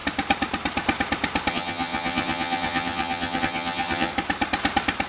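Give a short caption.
1938 International Harvester LA single-cylinder stationary engine on a homemade garden tractor: a few separate, uneven firing pops as it starts.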